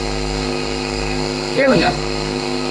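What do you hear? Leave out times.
Steady electrical mains hum, a ladder of evenly spaced steady tones.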